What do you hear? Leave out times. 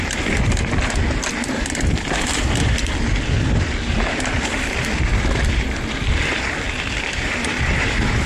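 Trek Fuel EX 7 mountain bike ridden over rough dirt singletrack: a continuous rumble of tyres on the trail with frequent clicks and rattles from the bike.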